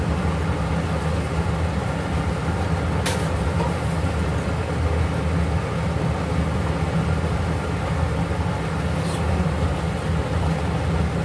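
Steady low rumble of kitchen machinery running, even in level throughout, with a couple of faint light clicks, about three and nine seconds in.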